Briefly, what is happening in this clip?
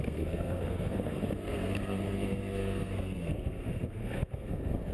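Quadro 350D three-wheeled tilting scooter's single-cylinder engine pulling uphill, its note rising and falling again and again as the throttle is opened and eased off. Wind rushes over the chest-mounted camera's microphone underneath.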